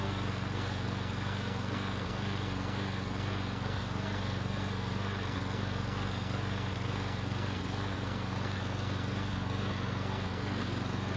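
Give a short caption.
Toro Recycler Personal Pace walk-behind mower's engine being pull-started on a freshly cleaned carburetor. Several short pulls on the starter rope come first.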